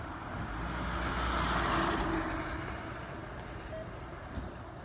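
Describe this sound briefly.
Fire engine idling in the station bay, a steady low engine hum.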